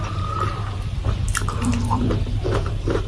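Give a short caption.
Close-miked chewing and biting of someone eating boiled egg with chopsticks, with small wet mouth clicks and a few sharper ticks, over a steady low hum.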